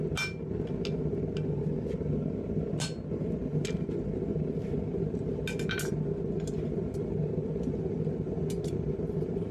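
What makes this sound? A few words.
hammer and anvil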